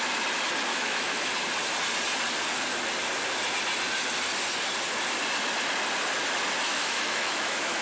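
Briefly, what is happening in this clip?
Heavy freight train of tank wagons rolling past close by: steel wheels on the rails make a loud, steady rolling noise.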